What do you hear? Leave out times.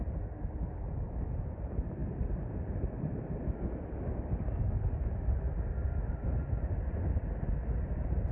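Road and engine noise of a moving vehicle, heard through an open side window with wind buffeting the microphone.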